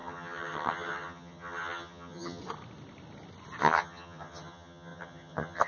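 Scale RC rock crawler clambering up a rock crevice: tyres and chassis scraping and grinding on the rock, with scattered sharp knocks, the loudest about three and a half seconds in and two quick ones near the end.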